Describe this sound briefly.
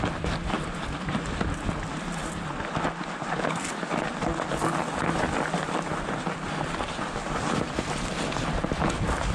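M2S All Terrain R750 electric fat-tire bike riding over a thin layer of cold snow: tires crunching and bumping along the trail.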